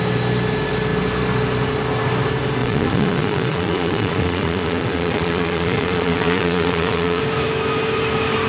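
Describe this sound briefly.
Metal lathe running steadily while turning a white PTFE (Teflon) rod: a constant machine hum with a held mid-pitched tone.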